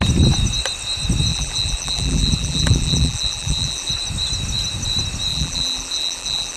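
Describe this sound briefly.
Night chorus of crickets and other insects.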